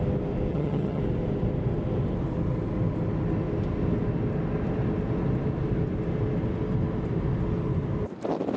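Steady in-car road noise of a car driving at speed on a wet highway: engine hum with tyre and road rumble. Near the end it cuts abruptly to wind buffeting the microphone outdoors.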